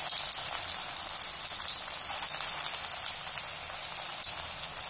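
Green pea kofta balls deep-frying in hot oil in an aluminium kadai: a steady sizzle with many fine crackles.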